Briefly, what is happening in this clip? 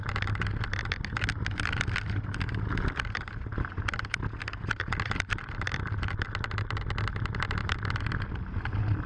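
Mountain bike riding over rough grassy ground, heard from a camera mounted on the bike: constant rattling and knocking as the bike and its cables jolt over bumps, over a steady rumble of tyres and wind on the microphone.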